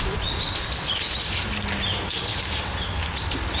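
Small songbirds calling: a quick, steady run of short, high, arched chirps, several a second, over a low background rumble.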